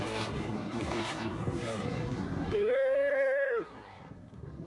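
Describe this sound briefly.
Propeller-driven RC aerobatic model airplane flying overhead, its motor buzzing steadily, with the pitch drifting as the throttle changes.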